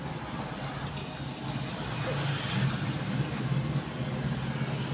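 A vehicle engine running, its hum swelling around the middle. Over it come faint light ticks as the number wheels of a small brass three-dial combination padlock are turned by hand.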